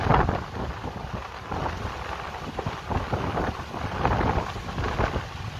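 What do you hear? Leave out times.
Heavy rain pouring down in a thunderstorm with strong gusting wind. The wind rises in gusts a few times, buffeting the microphone.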